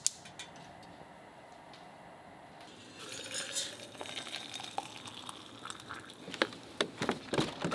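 Tea being made: a gas burner hissing under a stainless steel kettle, then hot water poured into a travel mug with a rising pitch as it fills. Near the end come footsteps on wooden stairs.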